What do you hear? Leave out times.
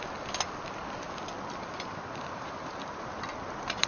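Twig fire crackling in a small titanium wood stove: scattered sharp pops and snaps over a steady hiss.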